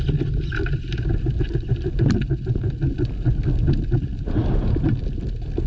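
Underwater noise picked up by a diver's camera: a steady low rumble of moving water, with a few sharp clicks.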